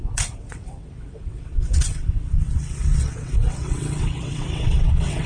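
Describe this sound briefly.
Hands fitting the head gasket onto a Honda Beat FI scooter's cylinder.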